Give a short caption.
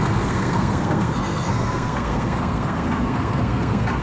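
Steady road and engine noise heard from inside a moving car's cabin.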